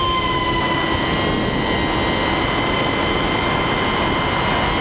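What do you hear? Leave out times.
Brushless motors and propellers of a 150mm FPV quadcopter whining in flight, heard through the GoPro mounted on the quad itself. The whine's pitch wavers up and down slightly with throttle, over a rushing noise that drops away and returns a few times.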